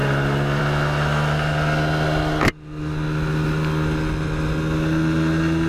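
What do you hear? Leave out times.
50cc scooter engine running steadily under way, its pitch shifting only slightly.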